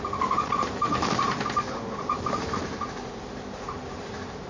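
Cabin noise of a Scania K310UD double-decker bus on the move, with clattering rattles and a stuttering high squeak. Both ease off about halfway through.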